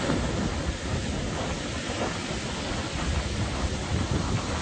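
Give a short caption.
Sea surf breaking and washing up a sandy beach in a steady rushing wash, with wind buffeting the microphone as a rumble underneath.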